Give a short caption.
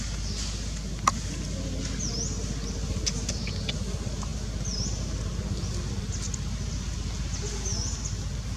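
Outdoor ambience with a steady low hum.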